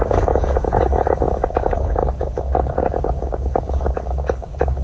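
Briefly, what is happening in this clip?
Road and engine noise inside a moving car's cabin: a steady low rumble under a rough hiss.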